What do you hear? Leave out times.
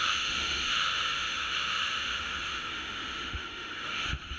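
Beta 350 four-stroke enduro motorcycle engine, heard under a steady rush of wind on the helmet camera as the bike is ridden. The engine note rises and falls several times.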